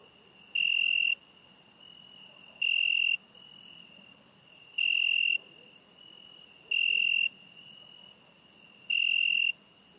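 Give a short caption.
Crickets chirping.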